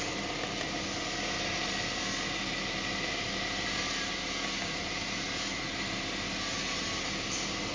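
Horizontal metal-cutting bandsaw running, its blade cutting through aluminium plate: a steady grinding noise with a constant high tone.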